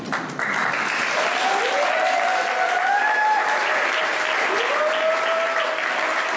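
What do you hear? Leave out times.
Audience applauding.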